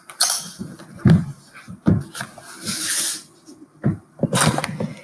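Handling noise of a tablet in a leather folio case being gripped, moved and set down on a table: several sharp knocks, the loudest a little over a second in, and a brief rustle or scrape around the middle.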